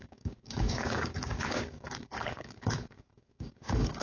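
Homemade glue slime being squished and kneaded by hand in a plastic tub: irregular wet squelches, with a short pause about three seconds in.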